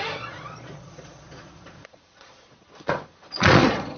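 A door slammed shut: a short knock about three seconds in, then a loud bang as the door closes near the end.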